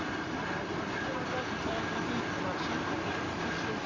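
Ruston steam navvy working under steam: a steady mechanical clatter with a thin, steady whine running through it.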